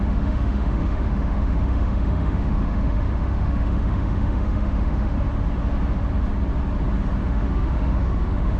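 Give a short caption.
Volvo B7TL double-decker bus on the move, heard from the upper deck: a steady engine drone with a loud vacuum-cleaner-like whine, the 'hoover' sound.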